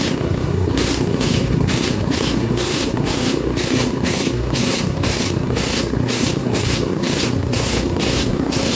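Aerosol spray-paint can hissing in short, rapid bursts, about two a second, as paint is sprayed on in light strokes.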